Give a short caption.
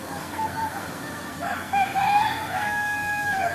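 A rooster crowing.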